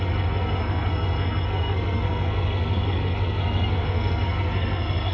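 Diesel locomotive engine running steadily at idle: a loud, even low throb with a thin high whine over it.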